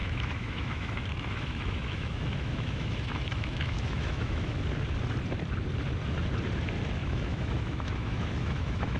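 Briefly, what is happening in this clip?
Mountain bike descending a loose gravel track at speed: tyres crunching and the bike rattling over the stones, under heavy wind buffeting on the handlebar-mounted action camera's microphone.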